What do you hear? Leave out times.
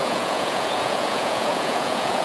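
Fast-flowing Himalayan river water rushing steadily, a constant even noise with no breaks.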